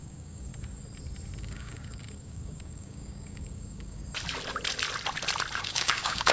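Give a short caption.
Water sloshing and pouring.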